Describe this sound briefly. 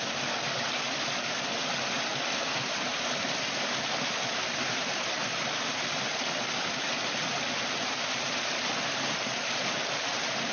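Water rushing steadily down a small cascade between boulders, a continuous even splash and hiss of falling water.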